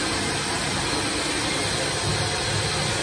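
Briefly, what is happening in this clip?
M1325AG CNC wood router running steadily, its spindle turning with the bit in a wooden board, a dense machine noise with a faint high whine.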